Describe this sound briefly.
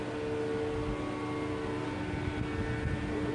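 Indian classical ensemble of bowed violins with sitars and flutes playing a slow passage of long held notes over a steady lower note.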